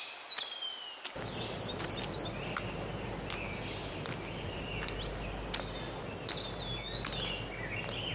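Outdoor ambience: wind rumbling on the microphone with birds chirping, and scattered sharp clicks. The rumble starts abruptly about a second in.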